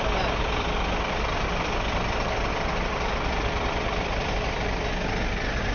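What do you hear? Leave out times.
Heavy truck diesel engine idling steadily.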